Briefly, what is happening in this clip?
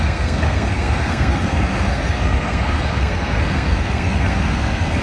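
Florida East Coast freight train of empty rock hoppers and gondolas rolling past, its steel wheels running on the rails in a steady, continuous rumble that is heaviest in the low end.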